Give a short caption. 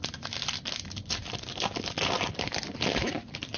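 Foil wrapper of a Topps Chrome baseball card pack being torn open and crinkled.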